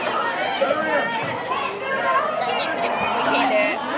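Indistinct chatter of several young people talking at once, voices overlapping.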